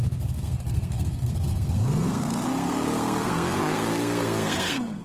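A car engine idling, then, about two seconds in, revving up and easing back down before cutting off suddenly.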